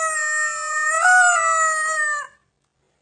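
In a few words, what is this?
rubber chicken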